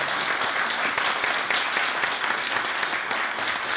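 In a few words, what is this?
applause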